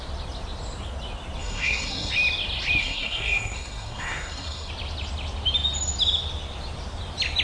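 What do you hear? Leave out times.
Spring woodland songbird chorus: several birds singing overlapping short phrases and rapid trills, over a low steady rumble.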